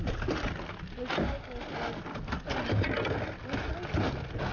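Water slapping against a small fibreglass boat's hull over a steady rush of wind and water, with three sharp, bass-heavy slaps about a second and a half apart.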